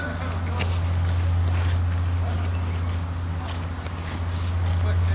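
A steady low hum under faint distant voices, with a faint high double chirp repeating about three times a second.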